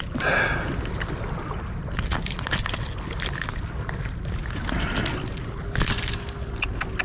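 Fishing pliers and a lure's metal hooks clicking and clinking irregularly as the hooks are worked loose from a barracuda's mouth, over a low rumble of wind and sea. A faint steady hum joins in over the last few seconds.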